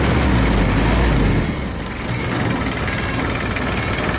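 Kia four-cylinder truck engine idling, heard close up with a strong deep rumble at first; about one and a half seconds in it becomes quieter and less deep, still running steadily.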